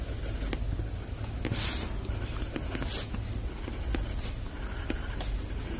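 Graphite pencil scratching faintly on a paper Zentangle tile in a few short shading strokes, adding graphite to the tips of the pattern.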